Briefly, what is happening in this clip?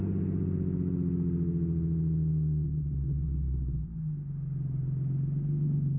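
Nissan 350Z's 3.5-litre V6 exhaust, almost straight-piped with test pipes in place of the catalytic converters, revving up and down several times.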